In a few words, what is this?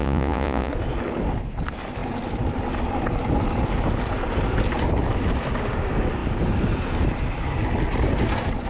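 wind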